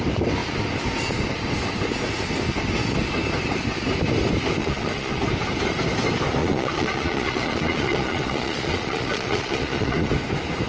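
Intermodal freight train's container flat wagons rolling past, their wheels clacking in a steady run of clicks over a continuous rumble.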